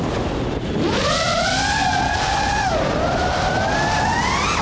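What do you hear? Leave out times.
FPV quadcopter's brushless motors and propellers whining, the pitch sweeping down and up as the throttle is chopped and punched through rolls and dives.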